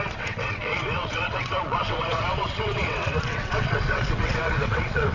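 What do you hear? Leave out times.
Track announcer's race call over the public-address loudspeakers, with a steady low rumble underneath.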